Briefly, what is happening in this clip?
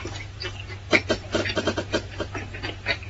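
A person chewing food close to the microphone: faint, irregular wet clicks and smacks from the mouth, over a low steady hum.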